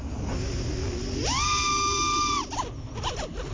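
FPV racing quadcopter's soft-mounted brushless motors whining. The pitch rises sharply about one and a half seconds in as the throttle is punched, holds high for about a second, then drops, over a steady low rumble.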